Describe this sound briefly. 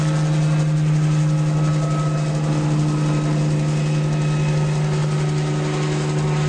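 Small helicopter flying low overhead.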